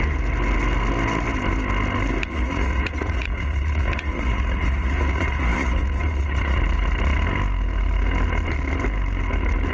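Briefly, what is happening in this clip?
Engine of a 2022 Husqvarna TE300i two-stroke dirt bike running loud, its pitch rising and falling as the throttle is worked while riding, over a heavy low rumble, with a few sharp clicks scattered through.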